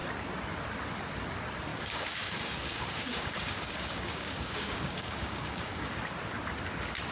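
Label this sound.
water splash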